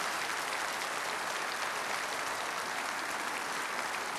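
Studio audience applauding steadily: many hands clapping in a dense, even patter.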